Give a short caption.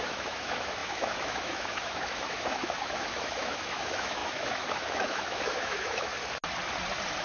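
Water rushing steadily as it swirls down a whirlpool vortex.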